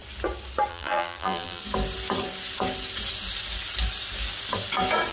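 Chopped tomatoes tipped into a stone-coated wok of sautéing onions and stirred with a wooden spoon: a run of sharp clacks and knocks against the pan, some with a short ring, over a faint sizzle of frying.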